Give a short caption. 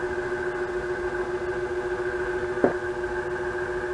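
Hampton Bay Pilot II ceiling fan's counter-rotating motors running on high with no blades fitted: a steady electric hum.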